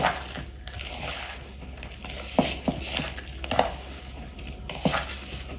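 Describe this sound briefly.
Fingers rubbing and pressing a crumbly almond-flour and butter crumble mixture in a ceramic bowl: faint, irregular rustles and scrapes.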